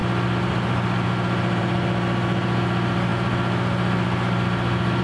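Boat engine running at a steady pitch, a constant drone without change in speed.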